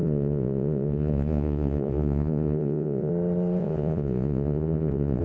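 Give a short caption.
Yamaha MT-09's inline three-cylinder engine running through a Yoshimura R55 slip-on exhaust while riding.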